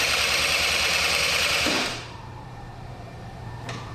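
Electric starter of a 1995 Honda SR50 Elite scooter cranking its two-stroke engine for about two seconds without it catching, then released. The engine won't fire, which the owner puts down to a sudden loss of spark, perhaps a fouled spark plug.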